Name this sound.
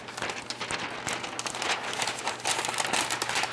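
plastic film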